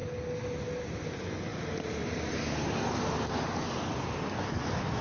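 Wind buffeting a phone's microphone during a bicycle ride, mixed with road traffic noise, growing louder toward the end. A faint steady tone sounds in the first second.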